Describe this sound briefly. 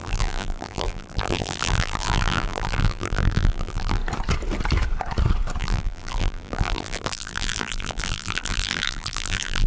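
A large dog chewing raw meat and bone right at the microphone: a steady, rapid run of wet crunches, clicks and smacks as it bites and gnaws.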